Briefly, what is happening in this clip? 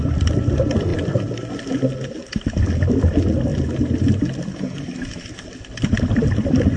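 Scuba diver's exhaled bubbles from the regulator, heard underwater through the camera housing.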